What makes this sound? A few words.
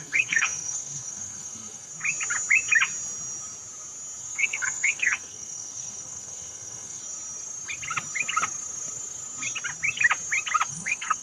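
songbird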